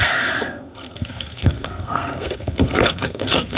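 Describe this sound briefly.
Close-miked chewing of raw silver pomfret (butterfish) sashimi: a dense, continuous run of wet clicking and crackling mouth sounds.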